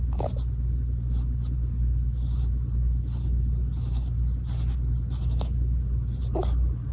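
A swaddled newborn baby making a few short fussing noises while squirming, with light rustling of the swaddle, over a steady low hum.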